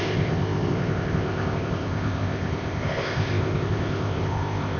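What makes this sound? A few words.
bus engine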